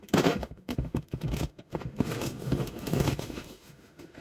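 Shrink-wrapped cardboard blaster boxes of trading cards being handled and slid over a table, with a run of irregular plastic crinkling and cardboard scraping.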